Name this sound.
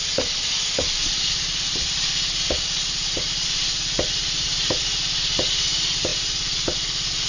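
cleaver chopping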